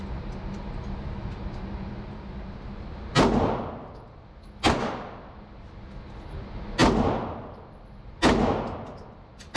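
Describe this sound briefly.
A steady low rumble.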